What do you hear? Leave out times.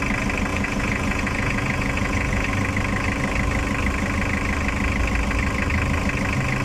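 Toyota 2L four-cylinder diesel engine idling steadily, with an even rapid ticking over its running note, just after a top overhaul with a replacement cylinder head.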